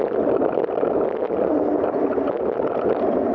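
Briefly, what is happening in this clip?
Steady, muffled rush of wind and road noise from riding a bicycle.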